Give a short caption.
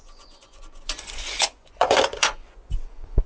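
A few light taps and clicks of handling.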